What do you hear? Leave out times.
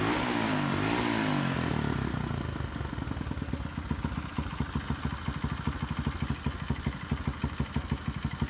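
Yamaha Scorpio single-cylinder four-stroke motorcycle engine running rough, with the exhaust covered.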